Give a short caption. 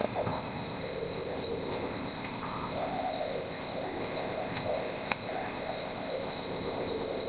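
Rainforest insects trilling steadily at two high pitches.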